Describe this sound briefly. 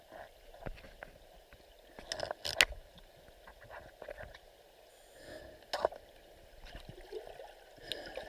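Muffled water sloshing and gurgling, heard through a camera held underwater while a snorkeler swims. The noise swells and fades, with a few sharp clicks and knocks.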